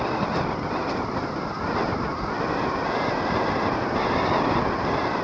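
Wind and water rushing past a Nacra 17 foiling catamaran sailing at about 11 to 13 knots, heard on a camera mounted on the boat: a steady, loud rush of wind on the microphone mixed with water streaming off the hulls and foils, with a faint wavering whine above it.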